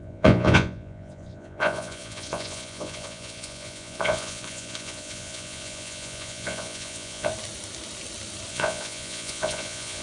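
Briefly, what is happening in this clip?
Diced carrots stir-frying in hot oil in a nonstick wok: a steady sizzle with light, regular spatula taps.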